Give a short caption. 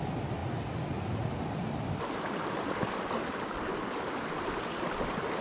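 Rushing mountain stream: water running over rocks in riffles and small cascades, a loud, steady rush.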